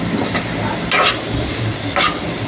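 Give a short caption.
Metal spoon stirring vegetables and spice masala in a nonstick kadai.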